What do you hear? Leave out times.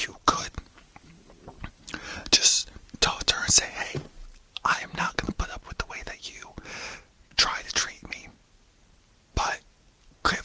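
A man whispering, in phrases broken by short pauses.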